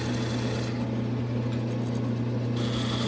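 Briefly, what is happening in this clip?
Wood lathe running with a steady hum while a skew chisel cuts a V-groove into the spinning wooden mallet head.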